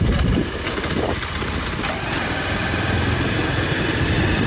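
Vehicle engine running at low speed while the vehicle moves along a road, a steady low rumble with road and wind noise. There is a brief louder swell just before the end.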